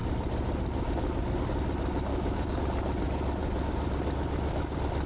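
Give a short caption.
The piston engine of a Spirit of St. Louis replica monoplane running steadily, heard from inside the cabin, with a deep, even rumble.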